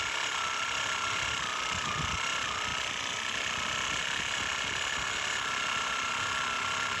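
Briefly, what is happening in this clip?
Reciprocating saw cutting into a tree's roots.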